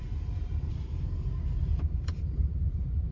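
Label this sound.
car interior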